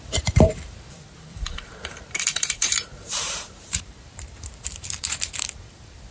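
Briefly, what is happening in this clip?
Small clicks, scrapes and rustles of hands loading a Gat air pistol.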